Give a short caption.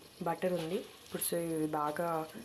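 A person talking, with a faint steady high hiss underneath.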